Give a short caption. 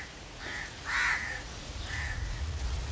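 Crows cawing.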